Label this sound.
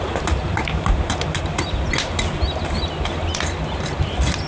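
fire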